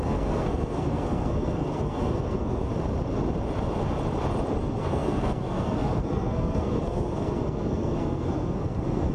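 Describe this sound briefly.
Royal Enfield motorcycle's single-cylinder four-stroke engine running steadily through its stock exhaust while riding at an even speed.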